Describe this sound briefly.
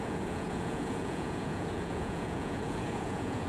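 Fire engine's diesel engine running with a steady rumble.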